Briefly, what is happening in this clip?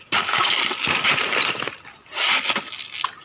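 Curved machete chopping into a banana stem and prising its outer sheaths off to bare the inner core.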